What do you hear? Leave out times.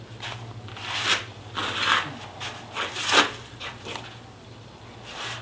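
A hand brushing and rubbing over the rough turned surface of a big-leaf maple burl, a series of short scratchy swishes at uneven intervals. A low steady hum runs underneath.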